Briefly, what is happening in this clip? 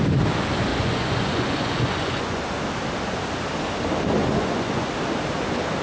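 Thunder from an approaching thunderstorm rumbling over a steady rush of wind and light rain.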